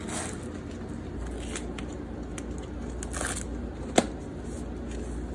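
Dry corn husk rustling and crinkling in the hands as a tamale is folded and rolled, in soft scattered rustles over a low steady hum. A single sharp click about four seconds in.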